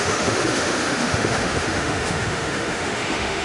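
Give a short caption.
Fast-flowing rocky forest brook rushing over stones and small cascades.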